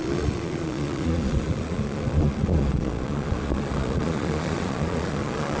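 Ocean surf breaking against a large rock and washing over a pebble beach, with wind buffeting the microphone; a bigger wave surges about two and a half to three seconds in.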